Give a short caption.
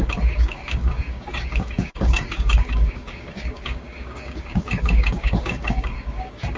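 A paintbrush dabbing acrylic paint onto a canvas on a wooden easel: irregular soft taps and dull thumps.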